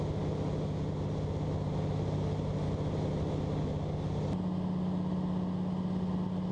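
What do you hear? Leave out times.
Single-engine light aircraft in flight: the engine and propeller running steadily at cruise with rushing wind.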